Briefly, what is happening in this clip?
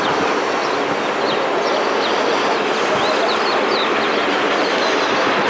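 Steady rushing of distant road traffic, slowly growing louder.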